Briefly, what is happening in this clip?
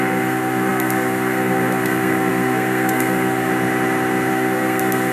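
Steady electrical hum made of several constant tones, the background of a voice recording with no one speaking, with a few faint brief clicks scattered through it.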